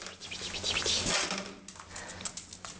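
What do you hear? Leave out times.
A ferret scuffling with a fabric plush toy.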